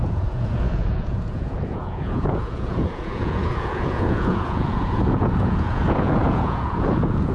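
Wind buffeting the camera microphone on a moving mountain bike: a steady, loud rushing rumble.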